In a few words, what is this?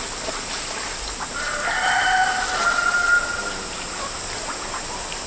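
chicken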